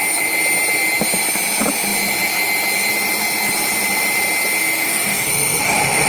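Wet and dry vacuum cleaner running steadily with a high whine, its crevice nozzle sucking baking soda out of van carpet. About five and a half seconds in, a low hum joins and the sound grows slightly fuller as the nozzle is pushed into the carpet pile.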